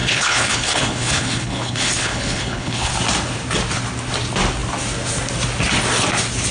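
A paperback book being handled, its cover flaps and pages turned: short paper rustles every second or so.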